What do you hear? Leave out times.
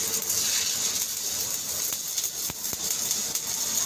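Stick welding arc crackling and sizzling steadily as an overhead weld is run with a coated rod electrode.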